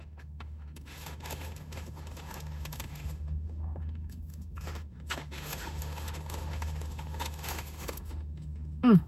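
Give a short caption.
Close-up chewing of a bite of Philly cheesesteak sandwich, with crunching, over a low steady hum.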